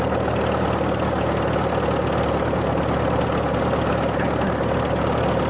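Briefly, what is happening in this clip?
Case cross-motor tractor's four-cylinder engine running steadily with a fast, even beat.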